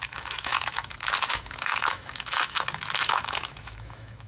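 Clear cellophane sleeve crinkling in a burst of irregular crackles as a sheet of stickers is slid out of it by hand. The crinkling dies away about three and a half seconds in.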